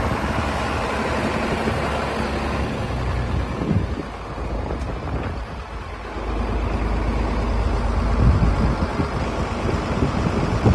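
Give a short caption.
John Deere 4010 tractor's six-cylinder engine idling steadily.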